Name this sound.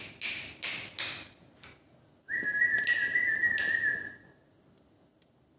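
parakeet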